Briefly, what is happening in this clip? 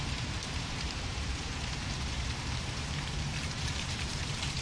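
Wind blowing through trees with a steady rustle of leaves.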